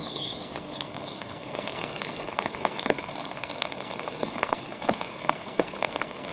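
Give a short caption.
Scattered sharp ticks at irregular intervals, some in quick pairs.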